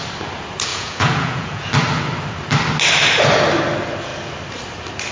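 Volleyball play echoing in a gym hall: a string of irregular thuds as the ball is hit and lands. The loudest comes a little past two and a half seconds in, and it is quieter for the last couple of seconds.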